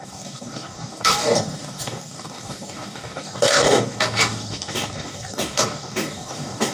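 Slotted spatula scraping and knocking against an aluminium wok while turning chicken pieces in simmering spiced broth. There are sharp clatters, the loudest about three and a half seconds in, and a run of smaller knocks after it.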